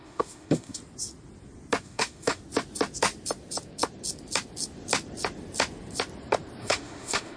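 Knife slicing red onion on a wooden cutting board: a steady series of sharp chops, about three a second, from about one and a half seconds in until shortly before the end, after a few scattered cuts.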